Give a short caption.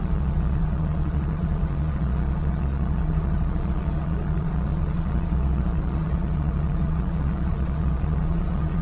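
Passenger launch boat's engine running steadily under way, a constant low drone with a strong steady hum that does not change.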